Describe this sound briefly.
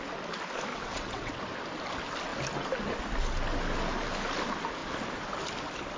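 Water lapping and splashing around a sea kayak as it is paddled.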